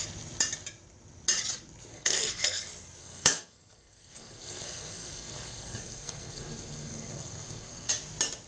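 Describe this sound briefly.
Metal spatula scraping and clanking against a stainless steel wok in irregular bouts as leafy greens are stir-fried, over a steady sizzle.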